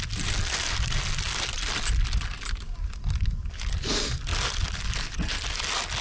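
Clear plastic parts bag crinkling in gloved hands as they rummage in it, in uneven crackles.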